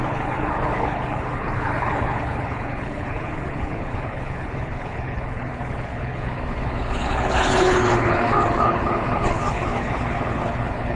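Steady road and engine noise of a vehicle driving along a highway, heard from inside the cabin, with a brief louder rush of noise about seven and a half seconds in.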